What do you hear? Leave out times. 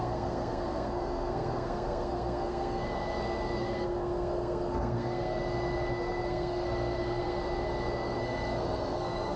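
Workshop dust collector and sliding table saw running steadily, a constant drone with a steady whine.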